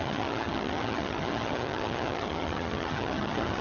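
Fast river rapids rushing steadily over rocks, a continuous, even whitewater noise.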